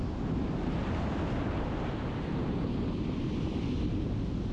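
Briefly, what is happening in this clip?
Ocean surf breaking and foam washing up the sand in a steady rushing hiss, with wind buffeting the microphone as a low rumble underneath.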